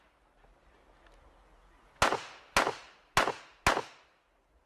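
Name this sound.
pistol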